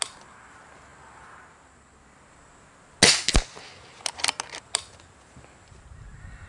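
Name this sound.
air rifle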